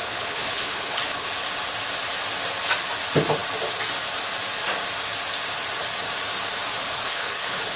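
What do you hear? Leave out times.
Mushrooms, onions and garlic sizzling in a pan on high heat as pats of butter melt into them: a steady frying hiss with a few small pops and crackles.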